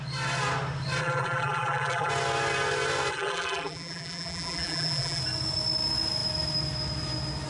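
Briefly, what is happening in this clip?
Freight train approaching: diesel locomotive rumble builds.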